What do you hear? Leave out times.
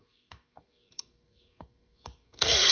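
Cordless drill-driver running in three short bursts, each spinning up with a rising whine and winding down, backing out the float-bowl screws of a 28 mm Mikuni carburetor.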